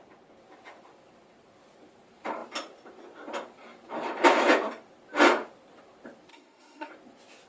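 An oak board being shifted against the workbench and set in a wooden-jawed bench vise: a few short scrapes and knocks, the longest and loudest about four and a half seconds in, with a sharp one just after and small clicks on either side.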